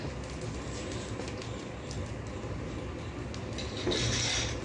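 Steel cooking vessels handled beside a wood-fired chulha: a faint steady background, then a brief scraping noise about four seconds in.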